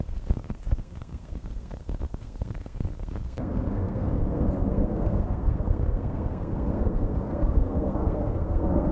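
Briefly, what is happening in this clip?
Wind buffeting the camera microphone.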